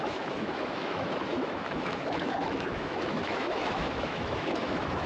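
Sea water lapping and sloshing against the hull of a small fishing boat drifting with no engine running: a steady, even wash.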